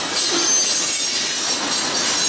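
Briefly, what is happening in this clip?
Freight cars of a passing freight train rolling by: a steady rumble and clatter of steel wheels on the rails, with high-pitched wheel squeal coming and going.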